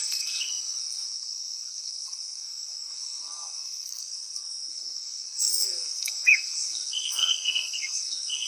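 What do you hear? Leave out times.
A steady, high-pitched chorus of insects.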